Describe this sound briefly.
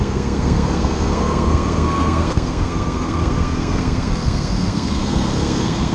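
Racing go-kart running at speed on an indoor track: a steady motor drone that rises and falls in pitch as the driver accelerates and lifts through the corners.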